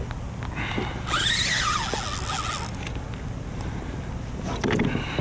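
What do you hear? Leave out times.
Steady low rumble of wind and water around a kayak.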